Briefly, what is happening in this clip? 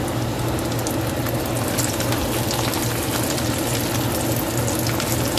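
Battered shrimp deep-frying in a pot of hot oil.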